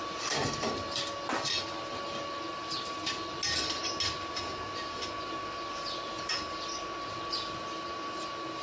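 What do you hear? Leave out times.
Arc welding on a steel pipe fence.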